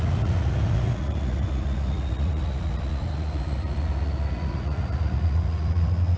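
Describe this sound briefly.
Diesel locomotive idling beside the platform: a steady low engine drone.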